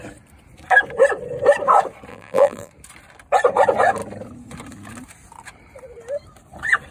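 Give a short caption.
Dog barking repeatedly in short barks that come in clusters.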